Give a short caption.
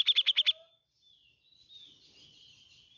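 Grey-cheeked bulbul (cucak jenggot) calling.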